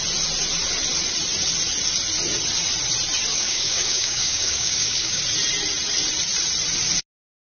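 Chopped cabbage, carrot, capsicum, beans and onion sizzling in hot oil in a frying pan as they sauté: a steady hiss that cuts off abruptly near the end.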